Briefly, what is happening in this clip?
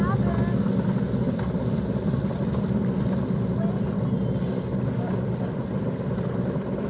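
Motorboat engine idling in gear, a steady low rumble as the ski boat creeps forward to take up slack in the tow rope before pulling a water skier up.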